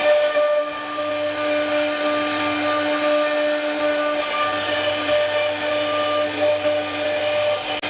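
CNC router spindle whining steadily as its bit carves a relief pattern into a wooden door panel, one held pitch over a hiss of cutting.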